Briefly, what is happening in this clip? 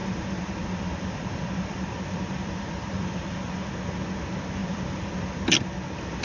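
Steady inside-the-car driving noise, a low engine and road hum.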